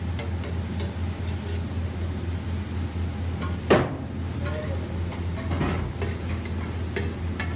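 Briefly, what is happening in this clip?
A metal spatula scrapes and stirs butter and masala on a large flat iron griddle (tawa) while the food sizzles, with small clicks of metal on metal.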